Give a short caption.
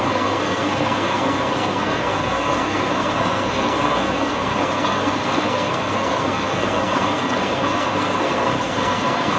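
Sangiorgio S5510I front-loading washing machine in the wash phase of a cotton programme: sheets and soapy water sloshing in the drum.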